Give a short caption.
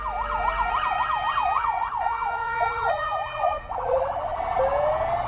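Several emergency-vehicle sirens sounding at once. A wail sweeps up and down.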